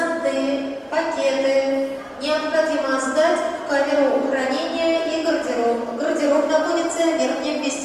St Petersburg, Russia, Hermitage - The State Hermitage Museum
Waiting for entrance ticket
August 2011